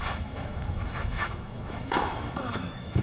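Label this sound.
tennis ball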